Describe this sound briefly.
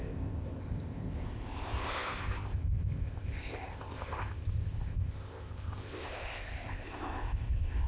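Wind rumbling on the microphone.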